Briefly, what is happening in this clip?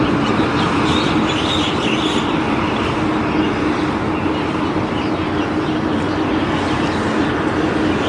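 Steady low engine drone with a constant hum, plausibly from the passing heavy-lift ship, with faint bird chirps over it.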